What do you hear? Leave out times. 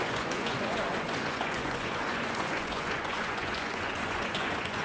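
Theatre audience applauding steadily, many hands clapping at once.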